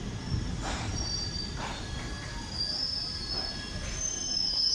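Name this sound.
train wheels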